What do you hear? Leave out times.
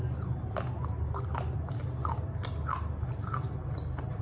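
Jyoti brand slate pencils being bitten and chewed.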